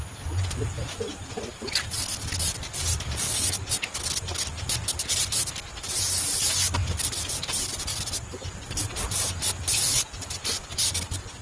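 Brushes scrubbing crumbling old foam off a Chevrolet Silverado's headliner board: a run of rough, irregular scratching strokes, loudest about six and a half seconds in.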